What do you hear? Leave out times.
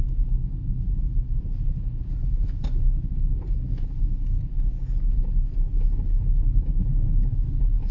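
A car driving along a rough village street, heard from inside the cabin.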